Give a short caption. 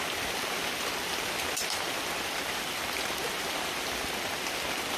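Light rain falling steadily, an even hiss with scattered faint drop ticks.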